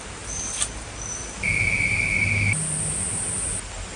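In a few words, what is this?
insects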